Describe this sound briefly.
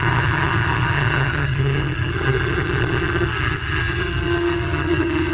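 Racing superbike engine at full speed, heard from an onboard camera.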